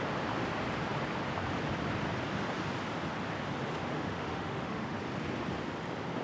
Madeira, Coast below ER101 /Camino dos Poios, Portugal - waves on pebble-beach2
Recorded with a Sound Devices 702 field recorder and a modified Crown - SASS setup incorporating two Sennheiser mkh 20 microphones.
3 September 2011, 17:59